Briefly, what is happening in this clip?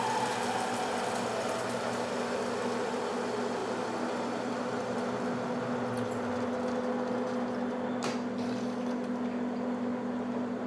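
Metal lathe running under a facing cut across a steel coupling blank, with a steady gear and motor hum and the hiss of the tool cutting.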